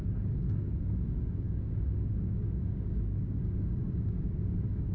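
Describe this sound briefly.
Steady cabin rumble inside a Boeing 737-800 on approach: airflow and the CFM56 jet engines, with a faint steady hum above the low roar.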